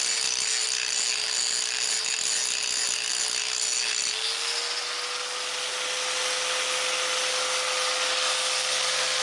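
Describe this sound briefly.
Hand-held grinder with a thin abrasive wheel running steadily and grinding metal off a full roller rocker arm, grinding clearance so the rocker no longer hits its stud.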